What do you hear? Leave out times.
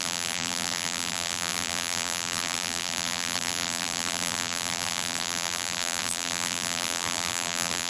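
Waterfall's falling water making a steady, even rush.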